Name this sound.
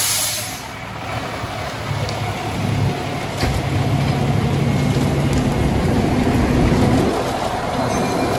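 fire engine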